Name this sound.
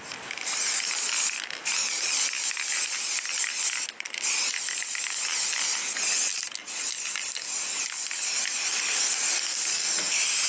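spray can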